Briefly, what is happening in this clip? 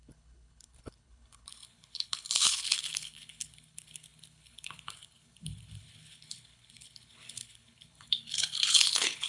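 Crisp fried breaded crust of a Kodano long cheese stick crunching as it is bitten, broken and chewed, in repeated stretches of dense crackling.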